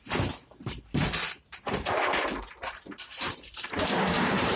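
A door being opened off-mic: scattered clicks and knocks, a sharp knock about three seconds in, then a longer scraping rush of noise as the door swings open.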